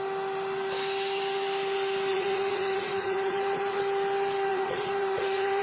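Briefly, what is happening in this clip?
MEIYOU cordless handheld vacuum cleaner running: a steady motor whine over a rush of air.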